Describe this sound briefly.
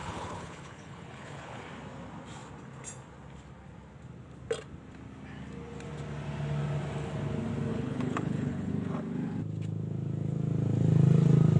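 Honda Spacy Helm-in scooter engine running with its CVT cover off and a newly fitted drive belt.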